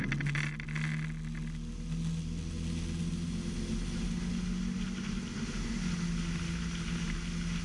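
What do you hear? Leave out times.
Motorboat engine idling.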